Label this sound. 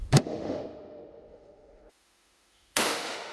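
rifle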